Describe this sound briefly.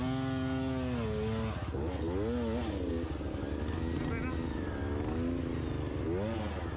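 Dirt-bike engines idling and running at low revs in a slow, tight crawl: the Beta 200RR's two-stroke engine and a Honda trail bike just ahead. A steady low rumble.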